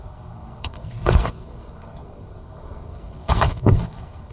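Handling noises at a tractor's transmission case as fluid is topped up: a short scrape about a second in, then another scrape and a sharp knock near the end, the knock the loudest, over a faint steady low hum.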